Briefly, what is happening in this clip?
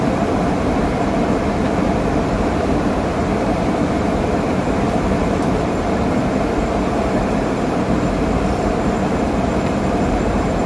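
Steady cabin noise inside a Boeing 717 in flight: an even roar of airflow and its rear-mounted Rolls-Royce BR715 turbofans.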